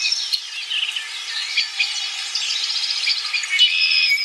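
Birds chirping and trilling: many quick, overlapping high calls in a busy chorus.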